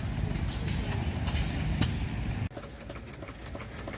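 Antique stationary gas engines running, with a sharp pop or click every so often. A little past halfway the sound cuts off suddenly and gives way to a quieter run with quicker, closer-spaced clicks.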